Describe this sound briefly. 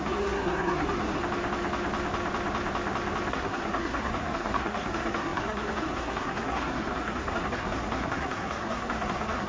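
Front-loading washing machine running with its drum turning.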